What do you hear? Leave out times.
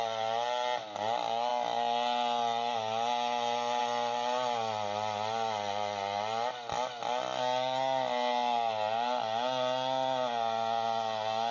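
A 070 two-stroke chainsaw running under load, cutting through a coconut palm trunk. Its engine pitch wavers up and down as the chain bites into the soft wood, with a few brief dips in speed.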